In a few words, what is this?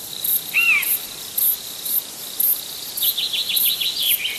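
cricket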